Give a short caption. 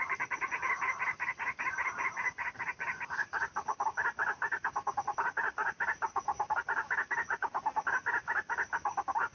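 White-breasted waterhen calls.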